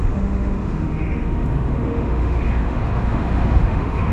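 Outdoor street ambience: a steady low rumble of distant traffic, with a bird's short falling chirp repeated about every second and a half.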